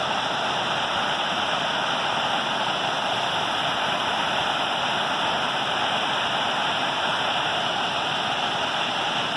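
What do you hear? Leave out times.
Water rushing over a rock slab at the top of a waterfall, a steady rushing noise.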